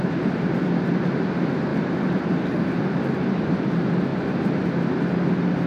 Sound effects > Vehicles
Spanish High Speed Train (AVE) running at 300 km/h (186,41 mph) entering and exiting a couple of tunnels on a trip between Madrid and Valencia. Recorded with the Tascam PCM Recorder app on an Iphone 5, no further processing. Geolocation is aprox.